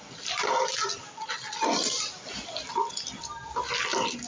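A bare hand kneading and mixing mashed greens in a stainless steel bowl: wet squishing with irregular clinks and knocks as the fingers strike the bowl's metal.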